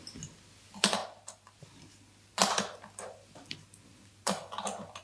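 Soft, irregular clicks and knocks of Montessori fraction-circle pieces being handled and set back into their inset frame, about nine small taps spread over a few seconds.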